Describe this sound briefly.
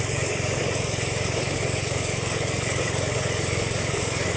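An engine running steadily.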